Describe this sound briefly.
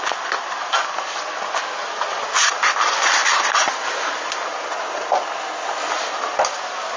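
Small fire on burning tissue and debris crackling.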